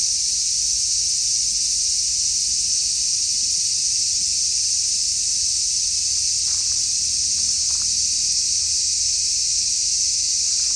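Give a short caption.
A steady, high-pitched chorus of insects with an unbroken hiss.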